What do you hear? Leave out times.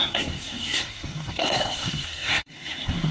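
A metal spatula scrapes and taps against an aluminium pot as cooked rice is spread and pressed into a layer. The strokes are irregular.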